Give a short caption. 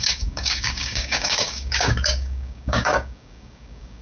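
Small cardboard and plastic packaging being handled and opened by hand.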